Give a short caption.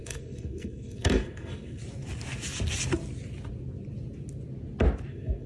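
Wire soap cutter slicing a loaf of cold-process soap on a wooden cutting box.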